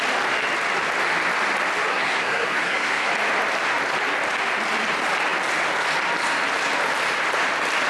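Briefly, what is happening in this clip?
Audience applauding steadily, with a few voices faintly heard over the clapping.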